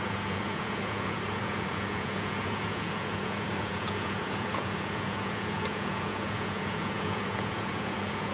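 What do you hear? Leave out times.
Steady hum of a running fan with a low drone underneath, and a few light clicks of a metal spoon against a stainless-steel pot.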